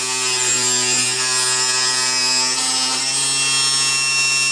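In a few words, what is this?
table saw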